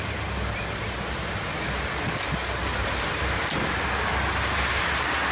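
Street traffic noise with a steady low rumble, swelling near the end as a vehicle passes, and one sharp click about three and a half seconds in.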